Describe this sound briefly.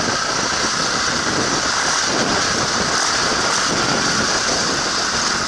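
Dirt bike engine running under load on a rough, stony trail climb, the throttle rising and easing, with knocks and rattles from the bike over the bumps.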